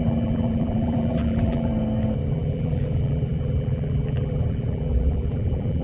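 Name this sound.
hum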